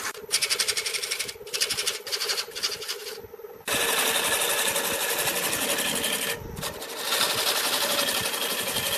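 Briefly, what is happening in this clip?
Wooden blank spinning on a homemade electric wood lathe while a turning tool cuts into it: a dense, rapid chatter of the tool on the wood over the steady hum of the motor. The cutting breaks off briefly a few times.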